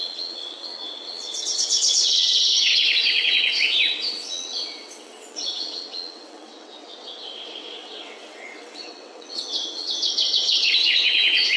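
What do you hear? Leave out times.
Birds singing.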